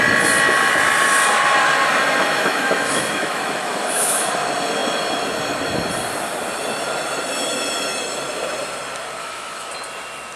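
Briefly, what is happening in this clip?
TTC T-1 subway train passing on surface track, its wheels clacking in quick rhythm over the rail joints.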